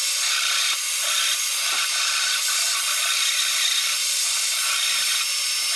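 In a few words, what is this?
hand saw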